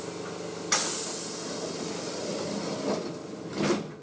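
Kintetsu 9200 series train's doors closing at a station stop. There is a sharp hiss about a second in, then the doors bang shut just before the end, after which the background noise drops.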